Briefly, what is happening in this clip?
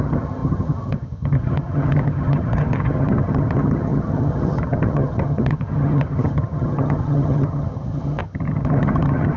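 Fireworks bursting and crackling.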